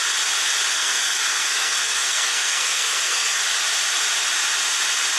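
Big blower fan running steadily: an even rush of air with a faint low hum underneath.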